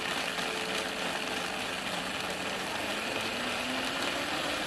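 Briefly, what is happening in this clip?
Commercial countertop blender running at high speed, blending Thai iced tea.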